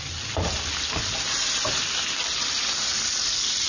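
Beef roast searing in hot oil in a skillet: a steady sizzle that grows louder after about a second and a half as the meat is lifted with a fork. A sharp metal clink about half a second in, with a couple of lighter taps after it.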